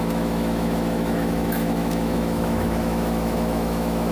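Steady electrical hum and hiss of the microphone setup, with two faint clicks a little under two seconds in.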